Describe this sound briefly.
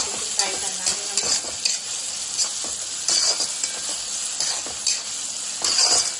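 Chopped garlic and ginger sizzling in hot oil in a wok, with a steady hiss and the metal spatula scraping and clicking against the pan as it is stirred.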